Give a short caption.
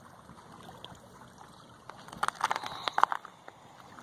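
Small lake waves lapping against a rocky shoreline: a low, steady wash.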